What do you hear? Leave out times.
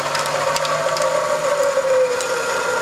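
Variable-speed milling head of a YCI Supermax vertical mill with its 3 HP spindle motor running, its speed being changed with the hand wheel on the head. A steady mechanical whine over a low hum slides down in pitch and grows louder, with a few faint clicks.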